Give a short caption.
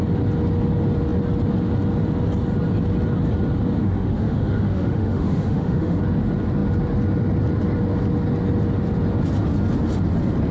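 Steady cabin noise of an Airbus A320 descending on approach: a low, even rush of engines and airflow with a thin steady tone running through it, and a couple of faint clicks.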